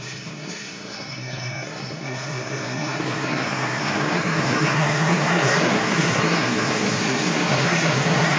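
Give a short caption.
A freight train rolling past close by: BNSF covered hopper cars with wheel clacks and a thin high squeal.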